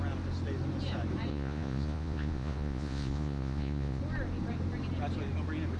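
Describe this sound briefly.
Yamaha jet boat's engine running steadily at low speed, a constant low hum, with water and wind noise over it.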